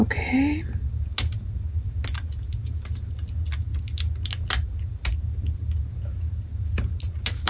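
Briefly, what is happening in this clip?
Clear plastic backing sheet of adhesive pearl embellishments crinkling in short bursts as pearls are picked off it with a pointed tool.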